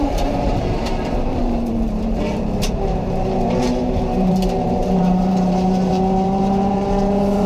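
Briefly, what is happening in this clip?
Race car engine heard from inside the cockpit, pulling hard through the gears at a race start.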